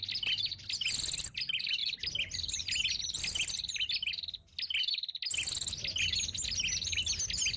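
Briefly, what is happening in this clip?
Bird-luring recording of many small songbirds chirping and twittering over one another, high-pitched and continuous.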